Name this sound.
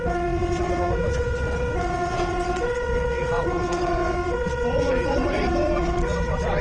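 siren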